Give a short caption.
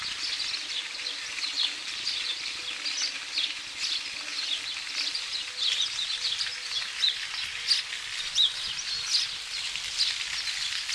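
Many small birds chirping at once, a dense, continuous chatter of short high chirps, with a faint steady hum underneath.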